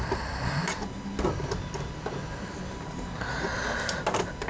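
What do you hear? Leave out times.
Scattered light clicks and taps of power-supply cables and a plastic connector being handled inside a metal computer case, over a steady hiss.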